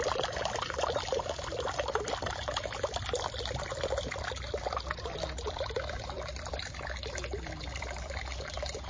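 Thin stream of water from a bamboo spout pouring into a moss-covered stone water basin, a steady splashing trickle.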